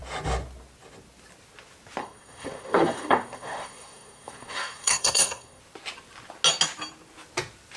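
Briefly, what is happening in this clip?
Irregular metallic clicks, taps and clatter of a wrench and hand tools working on the parts of an antique Rottler cylinder boring bar.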